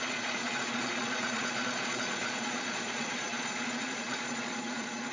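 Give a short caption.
Walker Turner drill press, driven at slow speed by a DC motor, running under a heavy hand-applied load in a stall test: a loud, steady rubbing noise over a low steady hum. The motor slows slightly but does not stall, and the belt does not slip.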